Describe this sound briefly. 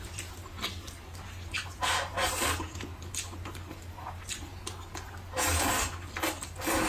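Close-miked eating sounds: wet chewing, lip smacks and slurping of glass noodles, with many short sharp mouth clicks and a few longer slurps. A steady low hum runs underneath.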